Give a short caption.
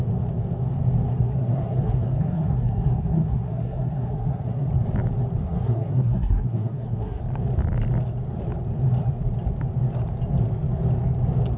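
Steady low rumble of wind buffeting a camera microphone and tyre noise from a bicycle riding on the road.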